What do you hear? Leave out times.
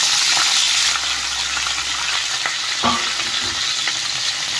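Onion and green capsicum pieces frying in hot oil in a pan.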